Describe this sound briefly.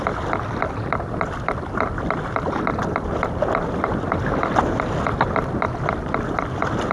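A pedal-driven fishing kayak under way.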